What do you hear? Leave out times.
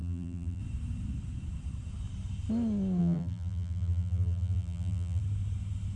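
A steady low rumble.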